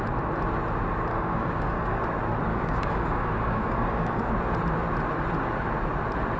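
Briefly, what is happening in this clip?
Inside the cabin: a remapped, de-catted car engine with a stainless exhaust and an open induction kit, droning steadily at a constant cruise of about 4000 rpm, mixed with tyre and road noise.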